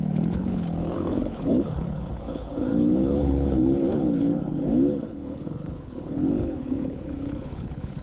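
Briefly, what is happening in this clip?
Dirt bike engine revving up and down again and again, as when riding single-track.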